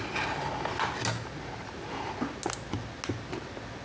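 Scattered keystrokes on a laptop keyboard: several sharp, irregularly spaced clicks, the loudest about half a second in.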